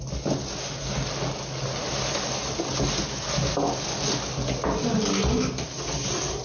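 Plastic wrapping rustling and cardboard scraping as an air fryer is pulled out of its box, with a few knocks, the loudest about five and a half seconds in.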